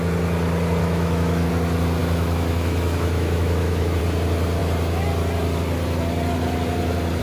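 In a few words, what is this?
tractor engine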